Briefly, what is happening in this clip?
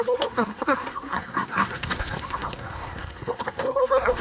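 A flock of chickens and ducks clucking and calling while feeding, with many quick pecking taps.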